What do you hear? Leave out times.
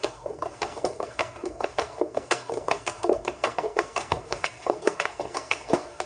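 Wire balloon whisk clicking and scraping against a stainless steel mixing bowl in rapid, repeated strokes, beating water into a flour, sugar and powdered-milk batter.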